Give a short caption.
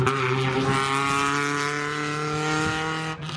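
Rally car engine running hard under acceleration.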